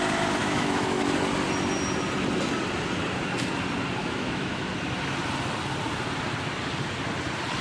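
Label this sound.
road traffic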